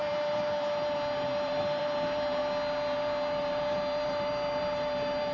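A football commentator's drawn-out goal cry, held on one long, steady note over stadium crowd noise.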